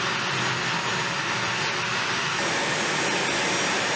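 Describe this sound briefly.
Jet engines running steadily: a broad, even rush with high whining tones over it. The mix shifts abruptly a few times.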